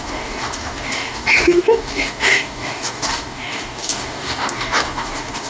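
A dog sniffing and panting as it noses along a desk searching for hidden food treats, with a few short, louder snuffling sounds about one and two seconds in.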